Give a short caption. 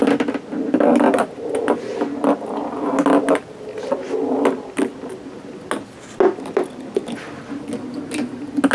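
Ping pong balls rolling along plastic Hot Wheels track and across a board, knocking into wooden blocks and K'Nex flip-flop arms that toggle with each ball: a hollow rolling rattle broken by many sharp clicks and taps.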